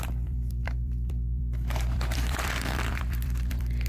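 White paper stuffing inside a mini backpack crinkling as a hand pushes it aside, with a few light clicks and a burst of crinkling about two seconds in, over a steady low hum.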